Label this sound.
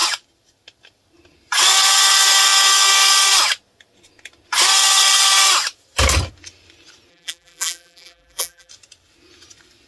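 drill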